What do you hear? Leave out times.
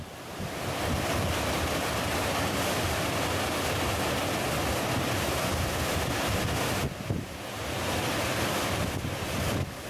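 Wind buffeting the microphone in uneven gusts over the steady rush of water pouring over a dam spillway.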